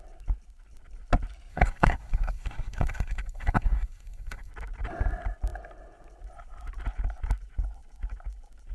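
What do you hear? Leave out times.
Muffled underwater noise picked up by a camera in a waterproof housing: a steady low rumble with irregular swishes, knocks and clicks as a spearfisher moves through submerged snags.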